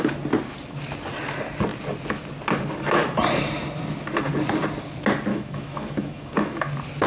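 Plastic spatula scraping steamed leek rings out of a Thermomix Varoma steamer into the mixing bowl, with soft scrapes and a few light knocks of the spatula against the plastic. The sharpest knock comes about three seconds in.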